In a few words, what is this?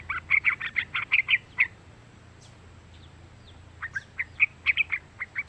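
bulbul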